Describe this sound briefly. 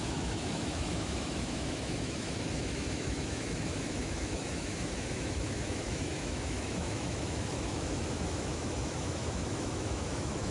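Steady, loud rush of a waterfall's strong flow pouring over wide rock ledges in white-water cascades.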